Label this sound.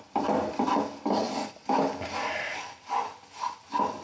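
spoon stirring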